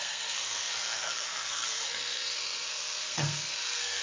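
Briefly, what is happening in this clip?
Electric toothbrush running steadily while brushing teeth.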